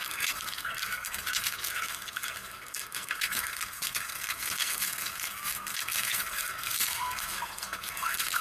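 Plastic bubble wrap crinkling and crackling as it is handled and pulled open by hand, in many sharp irregular crackles.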